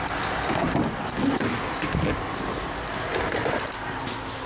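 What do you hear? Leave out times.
A Ford S-Max's car door being opened.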